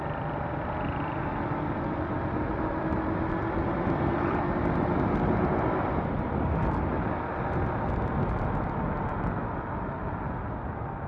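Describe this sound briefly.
Motorcycle engine running under steady road and wind noise while riding.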